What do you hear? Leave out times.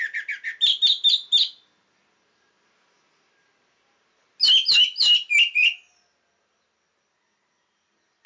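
Orange-headed thrush (anis merah) singing.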